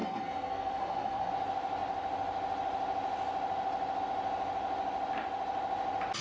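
Homemade table saw's motor and blade spinning freely with a steady high whine. About six seconds in, the sound changes abruptly to a broader, noisier whir with a lower tone.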